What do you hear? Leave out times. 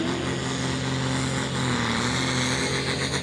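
A modified John Deere 4850 pulling tractor's diesel engine running at full load as it drags the weight sled, holding a steady note.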